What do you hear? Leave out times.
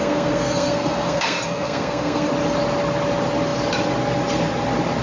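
A steady mechanical whir with a faint steady whine runs throughout, while spoons and forks clink on plates.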